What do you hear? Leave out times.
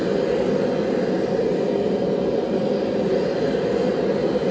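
Forge running steadily with an even, rushing noise while steel knife blades are heated in it for annealing.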